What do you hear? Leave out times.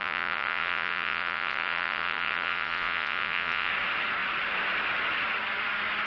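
DJI F550 hexacopter's electric motors and propellers running steadily in flight, heard from a camera mounted on the frame: a steady hum under a loud hiss of rushing air.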